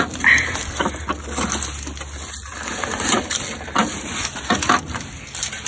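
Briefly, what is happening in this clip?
Metal rod scraping and knocking against a steel trough and stirring dry soybean pods and stalks: irregular clicks, taps and rustles as crop debris wedged in the combine is dug out.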